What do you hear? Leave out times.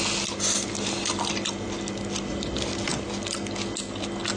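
Close mouth sounds of eating whole raw marinated shrimp: irregular crunching of shells and wet chewing, with sharp crackles now and then.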